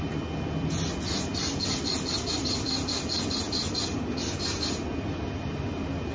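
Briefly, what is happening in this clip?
Aerosol hair spray hissing in pulsing bursts.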